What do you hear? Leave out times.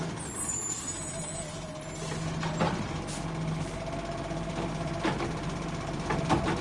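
Acco side-loader garbage truck pulling up in two moves.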